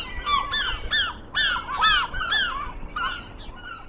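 A flock of birds calling: many short, overlapping calls, each rising and then falling in pitch, thinning out toward the end.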